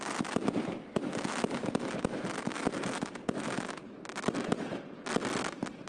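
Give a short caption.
Hallmark Fireworks' Vanquish firework firing a rapid, continuous volley of shots and bursts.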